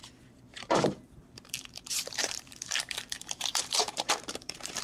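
A pack of trading cards being torn open, its wrapper crinkling and tearing in quick irregular bursts for about three seconds, after one sharper handling noise about a second in.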